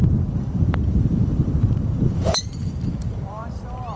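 A driver hitting a golf ball off the tee about two and a half seconds in: one sharp metallic click with a brief ring. It sits over wind rumbling on the microphone.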